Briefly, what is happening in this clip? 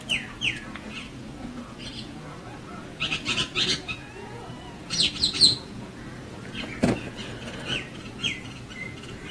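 Birds chirping in bouts of short, quick notes that each drop in pitch.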